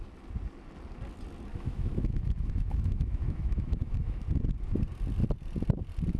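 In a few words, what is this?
bicycle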